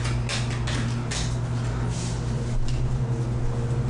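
Football trading cards and a foil pack wrapper being handled: a few short scattered rustles and taps, with a louder rustle about two and a half seconds in, over a low steady hum.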